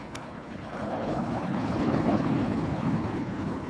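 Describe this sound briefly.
Heavy storm surf breaking and washing up the beach, with wind buffeting the microphone.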